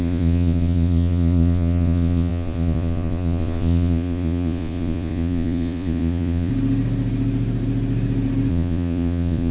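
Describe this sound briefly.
2022 Yamaha R1's crossplane inline-four idling steadily through an M4 mid-pipe with the stock muffler canister, the catalytic muffler box removed.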